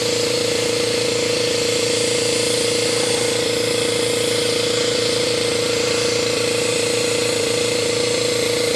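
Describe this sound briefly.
Small airbrush compressor running steadily with a strong hum and rapid pulsing, under the hiss of an airbrush spraying thinned transparent red paint.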